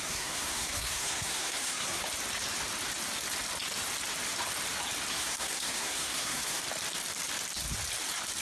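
Steady rain falling on a canvas safari tent, with many scattered drop ticks. A dull low thump comes about seven and a half seconds in.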